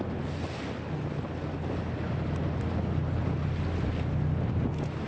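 Sightseeing boat's engine running with a steady low drone, with wind on the microphone and water noise from the moving hull.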